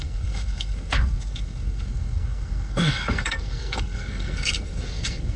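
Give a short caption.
Scattered clicks, knocks and metallic clinks of hand tools and metal parts being handled at a Jeep Cherokee XJ's front wheel hub and brake assembly.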